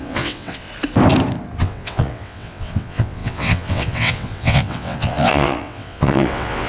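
A large kitchen knife cutting through a pumpkin's hard rind and flesh on a wooden cutting board: crunching cuts and repeated knocks of the blade and fruit on the board. About two-thirds of the way in it gives way to a steady background hiss.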